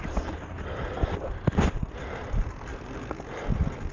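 A vehicle running over rough ground: a steady low hum with frequent knocks and clatters, the loudest a little under two seconds in.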